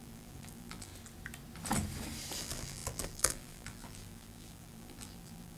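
Computer keyboard typing: a short run of faint key clicks, the loudest about one and a half seconds in and again about three seconds in.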